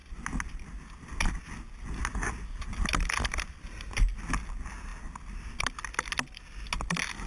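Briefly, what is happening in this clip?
Ice axe picks and crampon points striking and kicking into waterfall ice, a string of irregular sharp thuds.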